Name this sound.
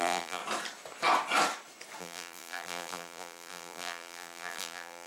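dog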